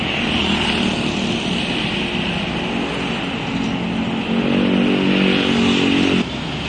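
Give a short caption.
Road traffic passing: truck and motorcycle engines with tyre noise.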